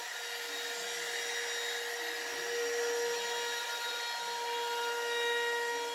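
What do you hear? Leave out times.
Makita compact trim router running steadily with a high whine, its bit cutting along the curved edge of a thick walnut frame.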